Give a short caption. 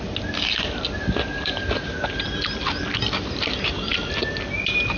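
Close-up eating sounds: chewing and mouth clicks while rice mixed with egg curry is eaten by hand, with fingers working the rice on a steel plate.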